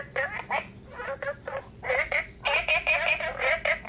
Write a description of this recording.
Frogs chirping, Ecological pool, Zoom H2n MS+XY